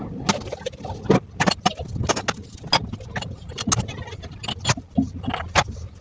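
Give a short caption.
Kitchenware being handled: scattered clinks and knocks of ceramic mugs and glass being set down on the counter and hung on a wooden mug tree.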